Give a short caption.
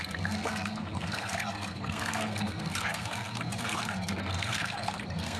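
Fisher & Paykel Pride top-loading washing machine in its wash cycle: water sloshing steadily around the clothes in the tub. Under it runs a machine hum whose pitch wavers back and forth.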